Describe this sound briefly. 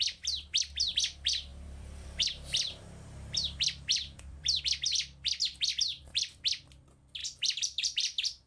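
Bar-winged prinia (ciblek) singing.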